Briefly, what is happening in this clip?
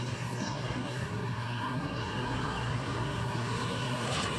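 Electric ducted fan of a large scratch-built radio-controlled DC-10 model jet on its landing approach: a steady high whine whose pitch glides slowly up and down, over a constant low hum.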